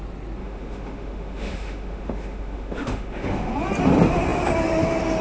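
Copenhagen Metro train running with a steady low rumble, then slowing into a station. From about three seconds in, a whine of steady tones sets in and the sound grows louder.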